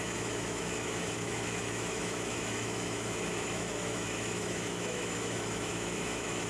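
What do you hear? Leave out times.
Steady machine hum and hiss of a plasma etch system's pumps and equipment running.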